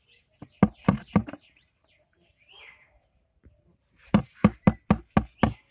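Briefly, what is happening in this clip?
Sharp knocks and slaps in short clusters as fish are shaken out of a plastic pipe into a plastic bucket and thrash against its walls.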